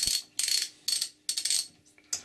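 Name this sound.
socket ratchet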